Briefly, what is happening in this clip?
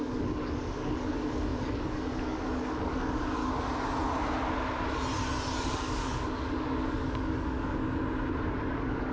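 Motorbike engine running steadily at cruising speed, with heavy wind rumble on the microphone while riding.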